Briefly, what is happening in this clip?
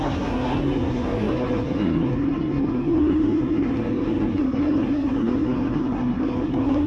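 Pure stock V8 race car engine heard on board, running hard on a dirt oval.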